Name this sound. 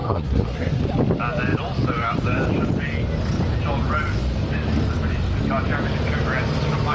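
car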